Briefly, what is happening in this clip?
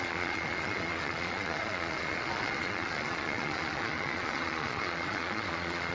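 Small rice milling machine running steadily under load: an even, loud machine noise with a constant high-pitched whine and a steady low hum.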